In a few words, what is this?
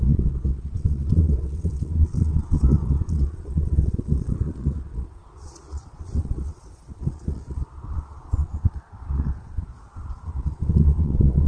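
wind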